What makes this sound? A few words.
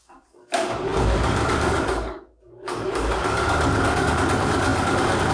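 sewing machine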